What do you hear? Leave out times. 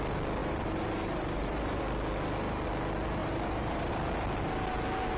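Small 6.5 hp four-stroke go-kart engines running, their pitch rising and falling with the throttle.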